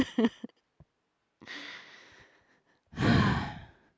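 A woman's laugh trails off. She draws a soft breath in, then lets out a long, heavy sigh near the end.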